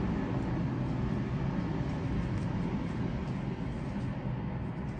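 Steady low background rumble, with a few faint light clicks from a paper die-cut and a glue pen being handled.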